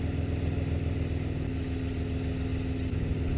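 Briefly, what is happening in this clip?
Tow boat's engine running under way, pulling a wakeboarder. Its pitch shifts a few times as the speed changes, over a steady rushing noise.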